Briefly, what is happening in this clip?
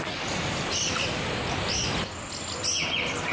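Outdoor ambience.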